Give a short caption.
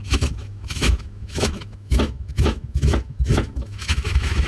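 Kitchen knife chopping negi (Japanese leek) and cabbage on a wooden cutting board.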